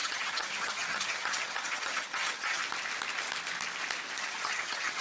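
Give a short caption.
Audience applause: many hands clapping steadily, with one person's louder, evenly spaced claps close to the microphone.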